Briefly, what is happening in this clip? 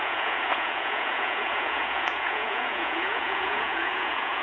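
Shortwave single-sideband voice transmission, the RAF weather broadcast on 5450 kHz upper sideband, received on a Sangean ATS-909X2 and played through its loudspeaker. A faint voice lies under steady, loud hiss.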